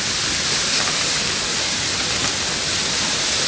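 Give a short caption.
Steady outdoor background hiss.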